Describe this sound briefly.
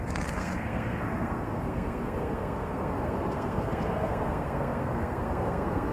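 Firefighting helicopter flying over the hillside.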